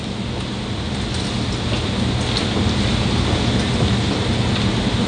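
Steady low rumble with a hum underneath: the background noise of the room and its sound system, with no voice over it.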